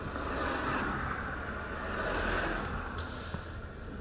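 Steady engine and tyre noise inside the cabin of a car driving at highway speed.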